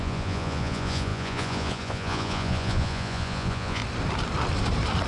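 Strong wind buffeting the microphone in a steady low rumble, with a few small knocks in the middle.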